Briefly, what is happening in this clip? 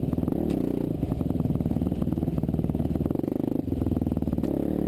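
Off-road dirt bike engine running close up, its revs rising and falling as it climbs and rides a rough single track, with clatter and knocks from the bike over the bumpy ground.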